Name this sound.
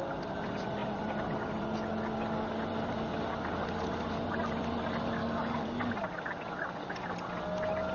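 diesel train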